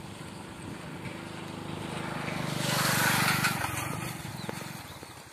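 A motor vehicle passing by, its engine and tyre noise growing louder to a peak about three seconds in and then fading away.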